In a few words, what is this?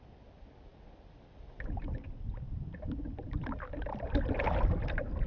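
kayak paddle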